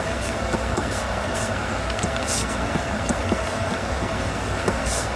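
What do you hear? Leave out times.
Mechanical pencil scratching on drawing paper in a few short strokes.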